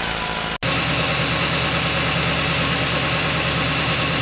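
Vehicle engine idling: a steady, even low hum, broken by a brief drop-out just under a second in.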